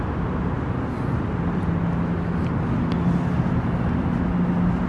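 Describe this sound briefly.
Steady rumble of city road traffic, heard under the bridge deck.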